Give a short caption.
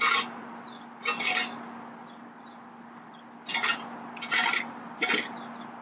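Steel square-point shovel scraping and scooping loose infield dirt, about ten short scrapes with a metallic clink, the first two heavier and longer. A faint steady hum runs underneath.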